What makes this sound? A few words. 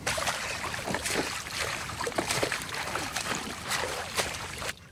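water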